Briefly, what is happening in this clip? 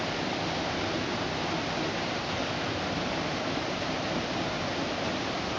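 Waterfall pouring into a rocky pool: a steady, unbroken rush of falling water.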